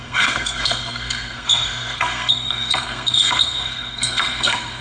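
Basketball dribbled on a hardwood gym floor in a string of irregular bounces, with short high sneaker squeaks in the middle.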